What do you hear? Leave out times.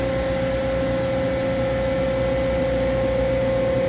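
Steady electric hum and whine of a running Toyoda FA 1050 horizontal machining center, made of several fixed tones.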